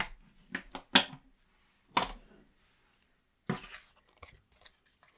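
Cardstock and double-sided tape being handled on a desk: a series of short, sharp paper rustles and tearing sounds, most of them in the first half.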